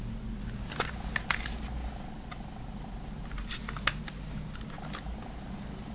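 Plastic CD jewel case handled and turned over in the hands, giving light clicks and taps of the plastic: a cluster about half a second in and another around three and a half seconds in. A low steady hum runs underneath.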